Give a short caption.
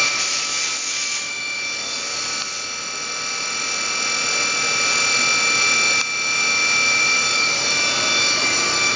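Steady mechanical whine of machine-shop equipment, with several constant high tones.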